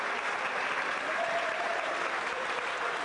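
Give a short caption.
Audience and students on stage clapping in steady, sustained applause.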